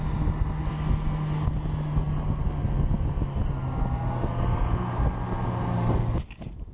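Snowmobile engine running steadily while under way, with a constant low hum. It starts abruptly and cuts off about a second before the end.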